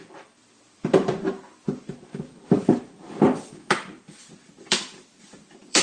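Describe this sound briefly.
Plastic snap clips of an Acer Aspire ES1-511 laptop's case clicking into place as the two halves are squeezed together along the edge: a dozen or more sharp, irregular snaps, with plastic rubbing and handling between them.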